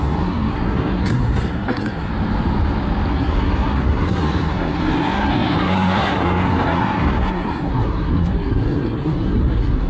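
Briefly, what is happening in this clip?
Bicycle ride on a road: wind rumbling on the microphone and tyre noise, with frequent clicks and rattles.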